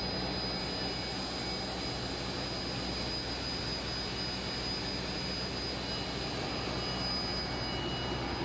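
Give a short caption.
Blown-film extrusion line running at high speed: a steady, loud mechanical din with a low hum under it and a few thin, steady high whines over it.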